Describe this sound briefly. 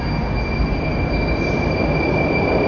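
Metro train pulling out of an underground station.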